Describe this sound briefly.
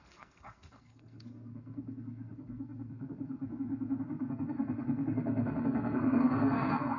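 A steam-hauled train passing.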